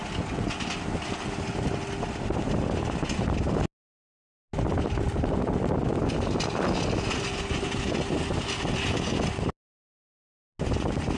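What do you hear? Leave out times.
Skid-steer loader's engine running steadily with a hum, driving a hydraulic rotary disc attachment through loose dirt.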